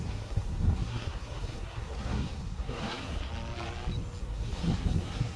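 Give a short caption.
Align T-REX 450L Dominator electric RC helicopter in flight at a distance: the steady hum of its rotor and KDE450FX electric motor, held at a constant pitch by a governed head speed of 3,500 rpm.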